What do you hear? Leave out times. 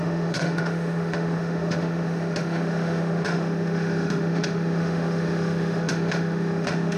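Microwave oven running with a steady hum while popcorn kernels pop inside. The pops are sharp and irregular, coming singly or in quick clusters.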